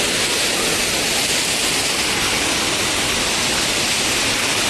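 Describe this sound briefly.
Waterfall: the steady, even rush of falling water.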